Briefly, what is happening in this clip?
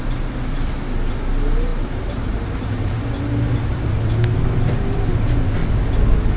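Low, steady drone of a Solaris Urbino IV 18 articulated bus's engine and drivetrain heard from the driver's cab, growing louder as the bus moves off and picks up speed.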